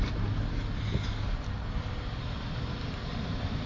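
Car engine idling with a steady low rumble, with a few sharp clicks and knocks in the first second or so.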